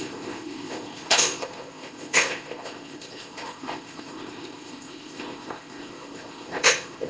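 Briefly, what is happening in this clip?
Kitchenware clattering.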